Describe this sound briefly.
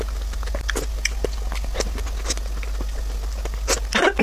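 Close-miked eating of soft cream mousse cake: many small wet mouth and lip smacks and metal spoon scrapes and taps on the cake board, over a steady low hum.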